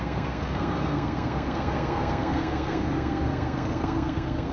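A steady low rumble with a faint droning hum, the sound of an engine running at a distance.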